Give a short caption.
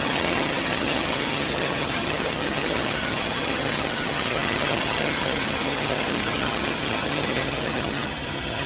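Norfolk Southern freight train passing close by. Its GE diesel locomotives (an AC44C6M, a Dash 9-44CW and an ES44DC) run with a low engine drone.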